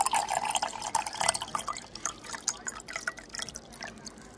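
Water dripping and splashing in a quick, irregular run of small splashes that thins out and fades over the last second or two.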